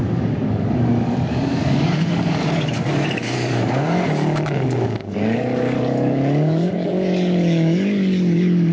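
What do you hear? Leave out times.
Rally car engine revving hard on a gravel stage, its pitch climbing and dropping back several times as the driver shifts gears, with loose gravel and tyre noise under it.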